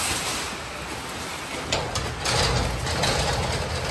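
Shipping crate being handled and taken apart: scattered knocks and scraping, with a few sharp clicks about two seconds in, over a steady low hum.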